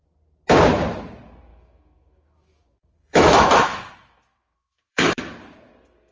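Pistol shots in an indoor range, each a sharp, loud crack trailing off in about a second of echo: one about a second in, a quick cluster of reports near the middle, and another near the end.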